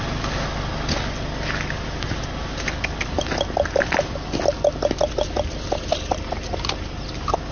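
A dog making a quick series of short, low sounds, three or four a second, starting about three seconds in and dying away near the end, as it comes up holding a dog chew in its mouth.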